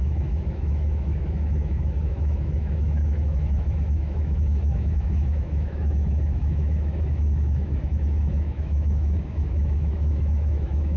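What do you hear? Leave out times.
Passenger train rolling slowly out of a station, heard from the rear of the last carriage: a steady low rumble from the wheels and running gear on the track.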